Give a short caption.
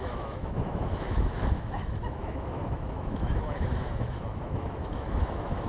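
Wind buffeting the microphone over the rush of water along the hull of a 28 ft Pearson Triton sloop under sail, with repeated hissing surges of foam and spray.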